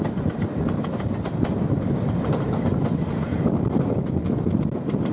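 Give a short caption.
Passenger coaches of a train running at speed: a steady rumble of wheels on the track with scattered clicks over the rail joints, mixed with the wind heard through an open carriage window.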